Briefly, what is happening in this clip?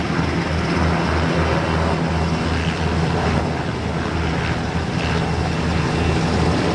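An NH90 helicopter lifting off and climbing overhead. Its rotor blades make a steady chopping thud over a constant high turbine whine.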